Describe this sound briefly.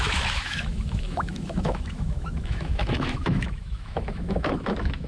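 Water sloshing and lapping against a fishing kayak's hull, with many scattered knocks and clicks of gear and tackle on the hull, while a hooked yellowtail is fought alongside.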